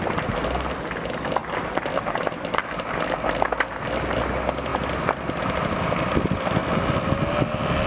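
Rapid, irregular sharp claps from a crowd applauding, over the low steady running of passing Iveco fire engines' diesel engines.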